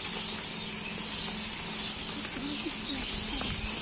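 Steady outdoor background of insects chirping, with faint scattered bird calls and a brief faint voice a little past halfway.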